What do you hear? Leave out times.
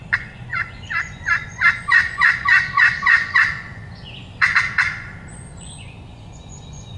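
Turkey calling: a run of about a dozen notes growing steadily louder.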